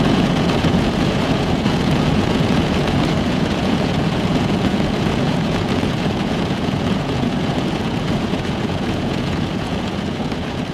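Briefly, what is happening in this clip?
Steady rain falling on a car's roof and windows, heard from inside the car as a dense, even patter with a low rumble.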